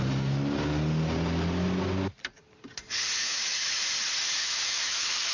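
A car engine running and rising slightly in pitch, cut off abruptly about two seconds in. After a brief near silence with a couple of clicks, a loud steady hiss of compressed air from a semi-truck's air system starts as the semitrailer is uncoupled.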